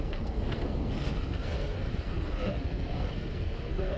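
Wind buffeting a GoPro action camera's microphone: a loud, steady, rumbling rush of air.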